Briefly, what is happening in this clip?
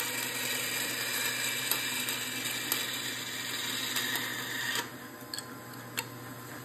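Band saw blade cutting through a marbled carbon fiber knife scale over the steady hum of the saw's motor.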